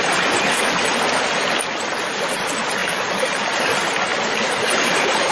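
Soft, steady rushing of flowing water: a river-water ambience.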